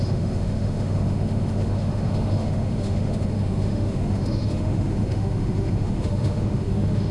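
Steady drive-by noise of a car on the move, heard from inside the cabin: a constant low engine and road hum with tyre noise.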